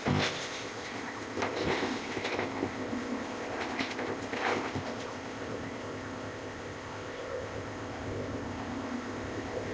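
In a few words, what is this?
excavator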